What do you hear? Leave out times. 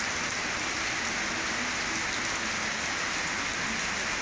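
Steady rain falling on roofs and a paved terrace.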